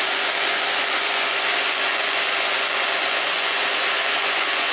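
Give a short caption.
Ford Escape's 1.5-litre four-cylinder engine idling steadily after a coolant refill, run so that coolant is drawn through the cooling system. An even hiss and a constant hum run under it without change.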